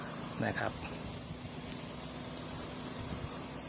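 Steady, high-pitched insect chorus shrilling without a break.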